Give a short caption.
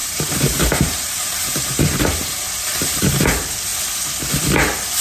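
Kitchen knife chopping through an onion onto a plastic cutting board: about a dozen irregular sharp knocks.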